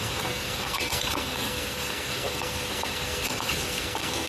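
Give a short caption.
A small cardboard box being opened and tipped by hand: scattered light taps, scrapes and clicks of card and fingers.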